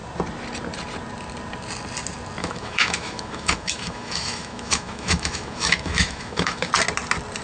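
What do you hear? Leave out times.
Thin pry tool clicking and scratching against the glued-down battery cells of a 2015 15-inch MacBook Pro as the adhesive tape under them is worked loose. There are scattered sharp clicks and light scrapes.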